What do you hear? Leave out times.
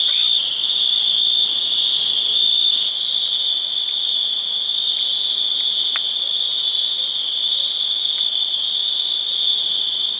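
A steady, unbroken chorus of crickets trilling.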